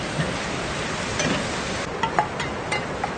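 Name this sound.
spoon and pot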